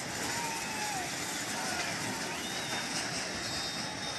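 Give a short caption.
Multi-storey concrete building collapsing.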